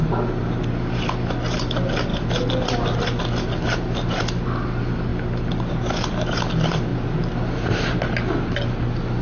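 Scattered light clicks and taps over a steady low hum, with one sharper knock about seven and a half seconds in.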